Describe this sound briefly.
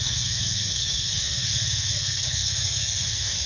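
Steady outdoor background: an even high hiss over a low rumble.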